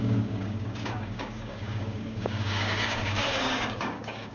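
Tow truck's engine running at low speed while backing a trailer, its low drone fading away. There are a few light clicks, and a rush of hiss for about a second some three seconds in.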